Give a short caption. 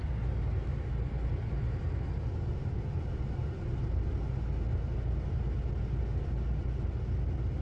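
Steady low drone of a lorry's engine and tyres at motorway speed, heard from inside the cab.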